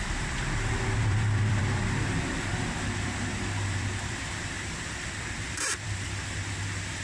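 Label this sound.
machine hum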